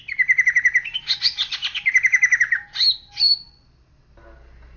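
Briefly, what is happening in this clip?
Male greater green leafbird (cucak ijo) singing in harsh, sharp phrases. There are four bursts of rapid trilled notes, some broken by quick upward whistles, with short pauses between them.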